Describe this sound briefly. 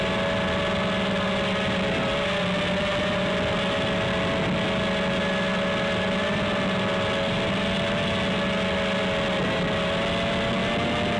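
HobbyKing X230 quadcopter's brushless motors and propellers buzzing loudly, heard close up through the onboard camera's microphone. The pitch wavers slightly up and down as the throttle changes.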